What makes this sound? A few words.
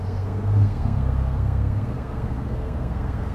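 rumble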